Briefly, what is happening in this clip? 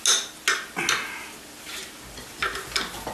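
Sharp metal clicks and knocks, about eight in all, from the head of a Bridgeport milling machine as the drawbar is worked loose to release the arbor carrying the gear cutter.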